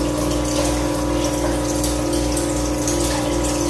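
Running aquarium: a steady pump hum under a constant fizz and trickle of bubbles rising from an air stone and breaking at the surface.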